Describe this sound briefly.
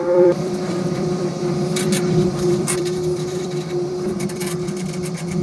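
A steady machine hum with one constant tone.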